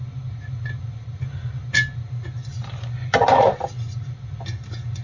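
A replacement muffler being fitted by hand onto a chainsaw: a sharp metallic click with a brief ring about one and a half seconds in, then a louder half-second scraping clunk about three seconds in, with a few light ticks after. A steady low hum runs underneath.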